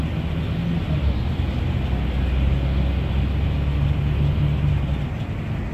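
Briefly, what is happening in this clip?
Scania K230UB bus's rear-mounted five-cylinder diesel engine running under way, heard from inside the passenger cabin with road noise.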